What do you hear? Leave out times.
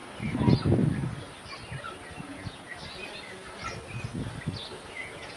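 Birdsong in the background: many small birds chirping, with short chirps scattered densely throughout and a few lower wavering calls.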